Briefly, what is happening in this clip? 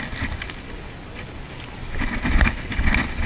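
Wind buffeting a head-mounted camera microphone while the wearer walks on dry dirt and brush.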